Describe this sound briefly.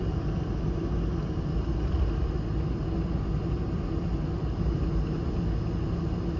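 Cabin noise inside a Boeing 747-400 taxiing: a steady low rumble from the engines at taxi power, with a faint steady hum over it.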